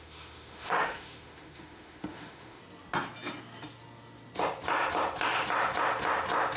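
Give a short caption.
Chef's knife cutting peeled ginger root on a bamboo cutting board.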